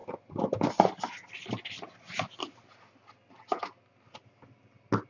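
Cardboard trading-card box being handled and slid: a run of scraping and rubbing, then a few sharp separate clicks near the end.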